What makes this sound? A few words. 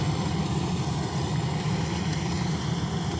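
combine harvester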